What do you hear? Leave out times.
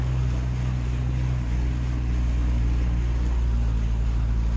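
Small boat's outboard motor running at a steady speed close to the microphone, a loud even low hum.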